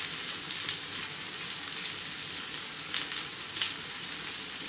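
Boiled, crushed potatoes and sliced onion sizzling in hot oil in a frying pan: a steady frying hiss with a few light crackles a little past halfway.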